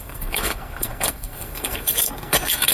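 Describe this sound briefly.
Metal wrenches and hand tools clinking against each other as hands rummage through a tool roll, an irregular run of small clinks and rustles.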